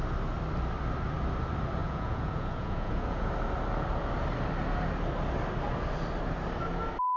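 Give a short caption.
Motorcycle riding through city traffic: engine and road noise with wind on the mounted camera's microphone.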